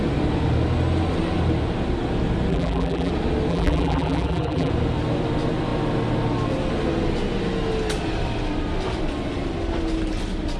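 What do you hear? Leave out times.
Scania N94UA articulated bus's diesel engine and drivetrain running under way, heard from inside the passenger saloon.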